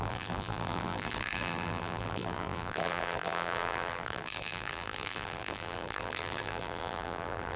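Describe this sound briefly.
A mallet tapping a cylinder casting held lightly in a milling-machine vise, knocking it into square: a run of light taps.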